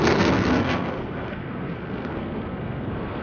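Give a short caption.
Two Eurofighter Typhoon fighter jets flying a low, fast display pass, their twin turbofan engines giving a loud jet roar.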